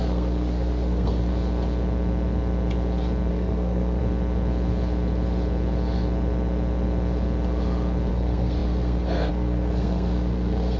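Steady electrical mains hum, with a few faint clicks and rustles.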